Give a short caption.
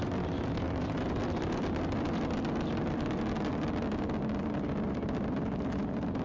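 Space Shuttle ascending: the loud, steady rumble of its solid rocket boosters and main engines firing.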